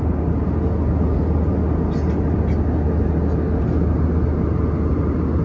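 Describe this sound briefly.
Steady cabin noise inside an Airbus A320-200 in flight: a constant low rumble of the engines and rushing air.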